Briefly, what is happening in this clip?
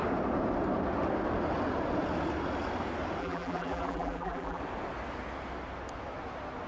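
Boeing 777 twin-engine jet airliner rolling out on the runway after landing.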